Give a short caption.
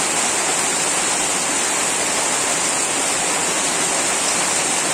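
Torrential rain pouring down steadily, a dense, even rush with no let-up.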